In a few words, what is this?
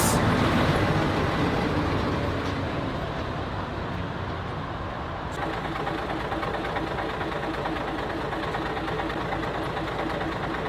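bus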